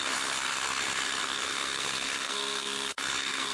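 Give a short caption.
DeWalt DCF887 impact driver hammering without let-up as it drives an 8-inch by 5/8-inch galvanized lag screw into a log through a socket adapter, under heavy load. The hammering breaks off for a moment a few times.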